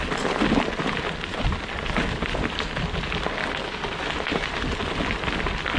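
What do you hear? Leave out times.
Gravel bike tyres rolling over a dirt-and-gravel track strewn with dry leaves: a steady run of small clicks and crunches, with a few louder knocks.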